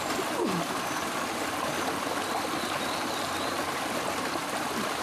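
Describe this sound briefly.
Steady rush of a shallow, rocky forest stream flowing into and through a pool.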